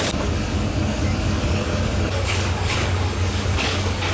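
Rubber-tyred Paris Métro line 6 train running, heard from inside the carriage as a steady low hum, with a sharp click of the door handle right at the start and a few short rattles in the second half.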